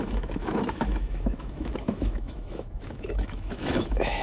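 Tools and gear in a car trunk knocking and clattering as hands rummage through them for a cordless ratchet, a string of irregular clicks and knocks.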